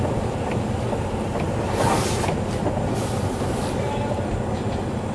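Semi truck's diesel engine idling steadily, heard from inside the cab, with two short bursts of hissing about two and three seconds in.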